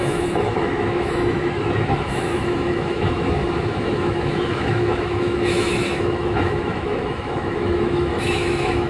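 Kiha 11 diesel railcar with a Cummins engine, running on the line as heard aboard: steady rumble of engine and wheels on the rails under a constant hum. Two short hisses come in the second half.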